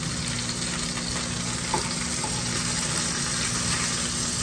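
Whole fish pan-frying with a steady sizzle. A knock comes right at the start and a light click about two seconds in.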